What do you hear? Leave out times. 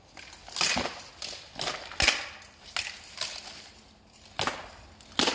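Armoured longsword sparring: irregular sharp clanks and clatters of swords striking steel plate armour and each other, in quick runs and single hits.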